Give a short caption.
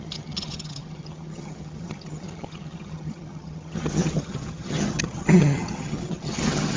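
Baitcasting reel being cranked while playing a hooked fish.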